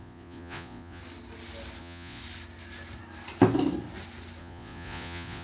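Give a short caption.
Bubble-wrap packaging being slit open with a box cutter and unwrapped by hand on a wooden table.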